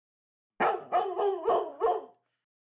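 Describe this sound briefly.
A Labrador retriever barking loudly in six bursts of one to six quick barks each.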